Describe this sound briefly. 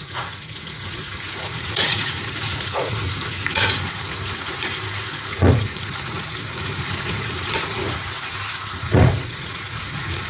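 Eggplant slices in tomato sauce sizzling steadily in a stainless steel pan over lowered heat.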